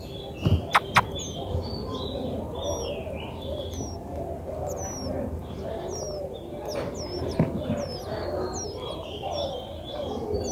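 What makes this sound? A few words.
nestling birds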